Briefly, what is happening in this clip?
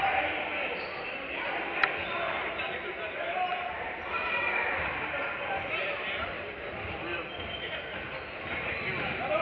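Basketball bouncing on a hardwood gym court.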